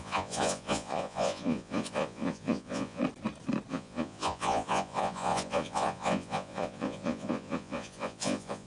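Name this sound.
chewing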